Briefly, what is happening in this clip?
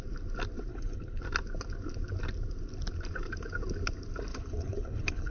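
Muffled underwater sound picked up by a camera in a waterproof housing: a steady low rumble of water with scattered clicks and crackles.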